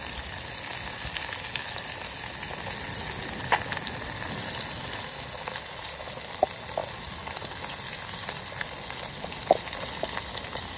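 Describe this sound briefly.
Marinated fish pieces frying in oil in a small kadhai: a steady high sizzle with scattered pops and crackles of spitting oil.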